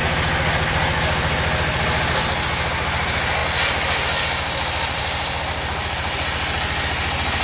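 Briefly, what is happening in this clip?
Sawmill band saw ripping a wooden plank lengthwise. The saw's drive runs with a steady low drone under the high hiss of the blade in the wood, which swells for short stretches a few times.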